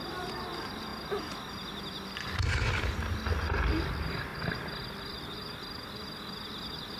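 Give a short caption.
Aerial firework shells bursting.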